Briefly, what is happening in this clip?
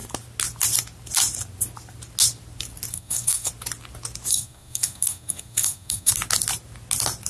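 Paper being folded and creased by hand: irregular crisp crackles and light taps as the sheet is bent, pressed and handled. Origami paper.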